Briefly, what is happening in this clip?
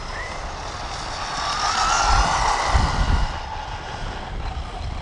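JMRC S910 1/16-scale brushless RC truck running flat out on a speed pass.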